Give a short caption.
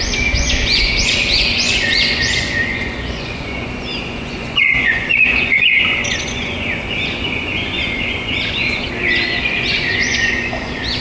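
A bird singing.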